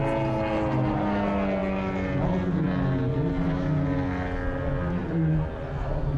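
Engine of a radio-controlled model aircraft flying overhead: a steady drone whose pitch falls slowly as it goes.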